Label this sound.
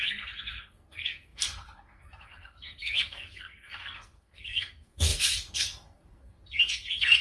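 budgerigar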